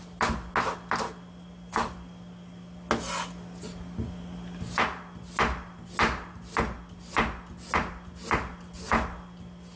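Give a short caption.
Kitchen knife slicing green onions on a wooden cutting board.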